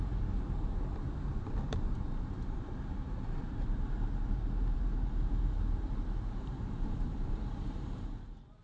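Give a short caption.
Steady low rumble of a car's engine and tyres on a wet road, heard from inside the cabin, with a few sharp clicks.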